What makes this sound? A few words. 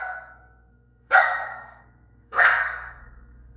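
dog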